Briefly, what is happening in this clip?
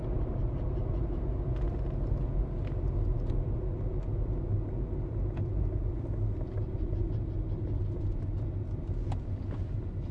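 Steady low rumble of a car on the move, with a few faint ticks.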